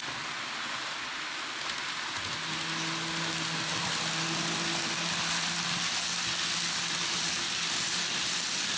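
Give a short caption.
N scale model trains running on track: small electric locomotive motors hum steadily over the hiss and rattle of wheels on the rails.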